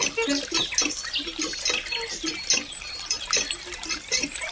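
A thin stream of water trickling and splashing from a miniature hand pump's spout down a small chute into a shallow pond, with many small irregular plops and drips.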